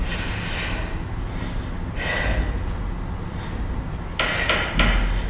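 A woman breathing hard through a one-legged standing side-crunch, with a couple of forceful breaths out in the first half. About four and a half seconds in come three short knocks in quick succession.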